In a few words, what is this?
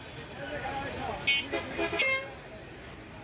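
vehicle horn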